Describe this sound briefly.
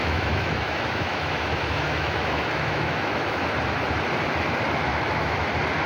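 Heavy rain pouring steadily, a dense even hiss, with a low rumble underneath.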